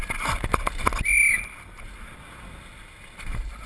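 Wind buffeting a helmet-mounted camera as a downhill mountain bike descends rough concrete and dirt, with rattles and knocks from the bike over the bumps. These are heaviest in the first second or so, with a brief high-pitched tone about one and a half seconds in.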